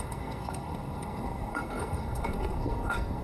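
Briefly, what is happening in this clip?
A few sharp metallic clinks as the wire bail handle and lid clip of a stainless steel Zebra billy can are knocked against the pot.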